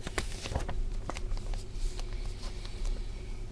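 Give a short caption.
Studio room tone during a pause in talk: a steady low hum with a few faint clicks.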